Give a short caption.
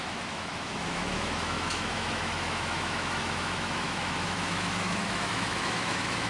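Akechi Railway single-car diesel railcar pulling away from the station.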